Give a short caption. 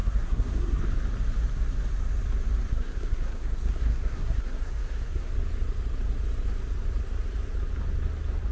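City street traffic going by: a steady low rumble of cars on the road.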